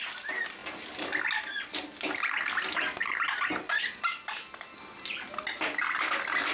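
Rainbow lorikeet chattering in short, harsh calls while it wrestles with plastic toys. The toys clatter and rattle in quick, irregular knocks throughout.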